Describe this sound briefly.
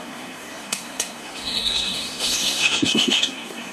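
Young white-rumped shama (murai batu) calling in its cage.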